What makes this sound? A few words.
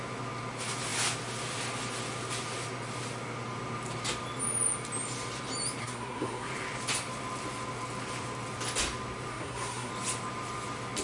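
ventilation fan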